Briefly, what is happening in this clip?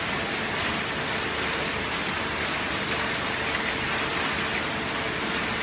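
Steady machinery noise from a hydraulic waste-paper baling machine and its feed conveyor running.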